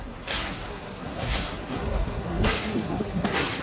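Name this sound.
thuds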